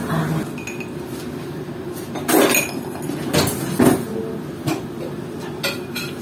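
A spoon and kitchen containers clinking and knocking around a plastic mixing bowl of flour as salt is added to the dough: a handful of separate sharp knocks, the loudest about four seconds in.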